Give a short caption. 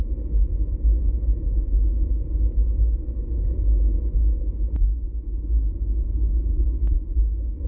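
Wind buffeting the microphone of a GoPro Hero4 Session on a moving bicycle: a steady, loud low rumble that rises and falls in gusts, with scattered light clicks throughout.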